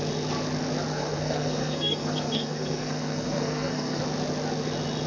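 Dense crowd chatter over a steady low engine hum, with three short high-pitched tones about two seconds in.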